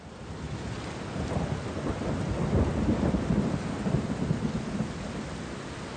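Thunderstorm: a steady hiss of rain, with thunder rumbling through the middle. It fades in at the start.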